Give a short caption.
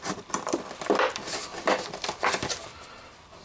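Food packaging being handled: a box and a plastic bag rustling and crinkling, with scattered light clicks and taps.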